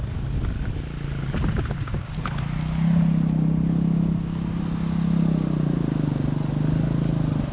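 A motor vehicle's engine running close by, its low hum swelling about three seconds in and easing near the end, with a few clatters shortly before the swell.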